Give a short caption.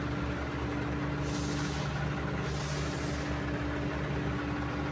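CNC turning lathe running, with a steady machine hum.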